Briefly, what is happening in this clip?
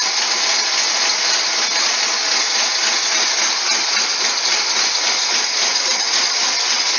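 Pontiac Firebird's carbureted engine running steadily with the air cleaner off, the carburetor open on top.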